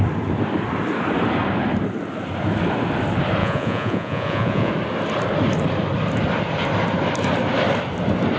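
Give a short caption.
Boeing 737-800 airliner passing close on final approach with its landing gear down, its twin CFM56 jet engines making a loud, rushing noise.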